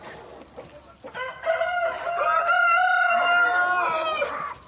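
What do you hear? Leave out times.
Black Copper Marans chickens.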